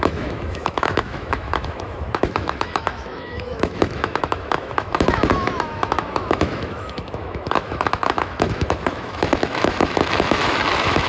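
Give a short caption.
Fireworks display.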